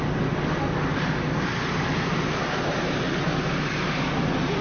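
Steady din of an ice hockey arena during a game, with a brief hiss swelling about two seconds in.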